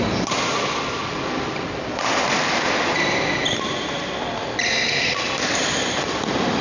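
Badminton rally: sharp racket strikes on the shuttlecock every second or two, with short high squeaks of shoes on the court mat.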